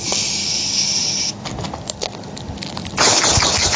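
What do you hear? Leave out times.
Close-up skincare handling sounds.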